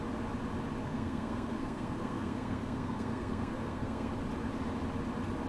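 Steady low background hum and hiss, with one sharp click near the end.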